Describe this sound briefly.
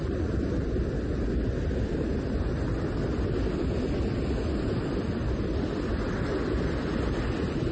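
Surf breaking and washing up a sandy beach.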